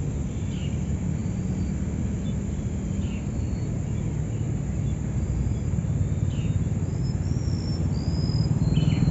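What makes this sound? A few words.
bird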